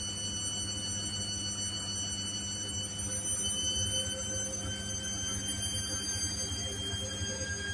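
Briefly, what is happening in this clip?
Hoover H-Wash & Dry washer-dryer spinning up.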